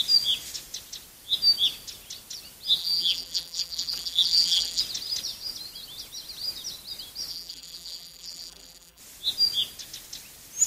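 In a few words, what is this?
bird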